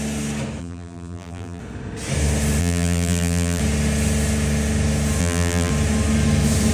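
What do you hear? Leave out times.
Car-wash pressure washer spraying foam over a car: the pump motor hums steadily under a loud hiss of spray.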